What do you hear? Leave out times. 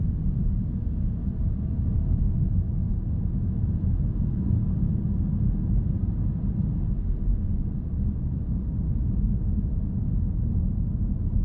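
A car driving along a road: the steady low rumble of its engine and tyres.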